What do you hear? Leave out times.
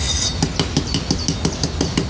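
Birds chirping.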